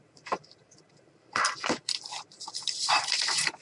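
Hard plastic clicks as a clear acrylic stamp block is pressed down and lifted off paper, two sharp clacks in quick succession, followed by a second or so of paper rustling as a freshly stamped paper bookmark is picked up.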